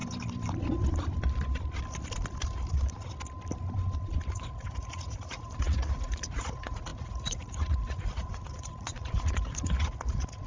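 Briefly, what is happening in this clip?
Close-miked eating sounds from a person eating fish biryani and fried fish by hand: irregular wet chewing and mouth smacks with sharp clicks, mixed with fingers squishing rice and tearing fish.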